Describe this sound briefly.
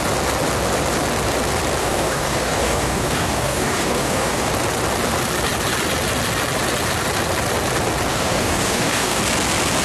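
A 1940 Waco UPF-7 biplane's Continental W-670 seven-cylinder radial engine and propeller run steadily in flight, heard from the open cockpit with loud rushing wind.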